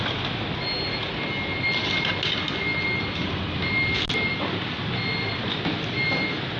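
A cable being handled and plugged into the back of an HP ScanJet Pro 2500 f1 flatbed scanner: a few light plastic clicks and knocks, the sharpest about half a second and two and a half seconds in. Behind them is a steady noisy background with short high beeps recurring irregularly.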